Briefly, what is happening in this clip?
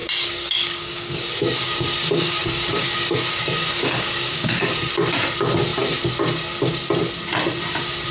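Tomatoes sizzling as they're sautéed with garlic and onion in oil in an aluminium pot, with a metal spoon stirring and scraping against the pot in frequent clinks.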